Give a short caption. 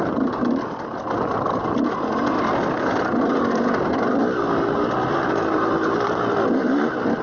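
Enduro dirt bike engine running under changing throttle, its pitch rising and falling as the throttle opens and closes.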